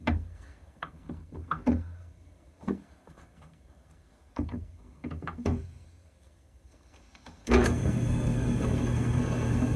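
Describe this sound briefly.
Chuck key clicking and knocking in the chuck of a Craftsman benchtop drill press as the drill bit is tightened.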